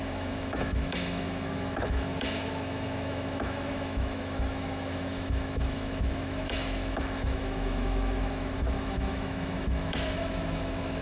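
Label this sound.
stylus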